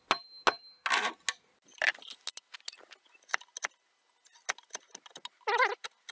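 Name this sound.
chisel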